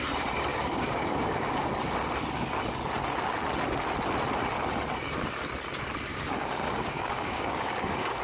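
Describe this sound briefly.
Motorcycle riding along a rough, potholed dirt track, its engine running under a steady rush of wind and road noise.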